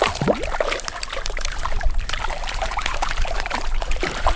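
Hooked brook trout thrashing at the surface close by, a quick, irregular run of splashes.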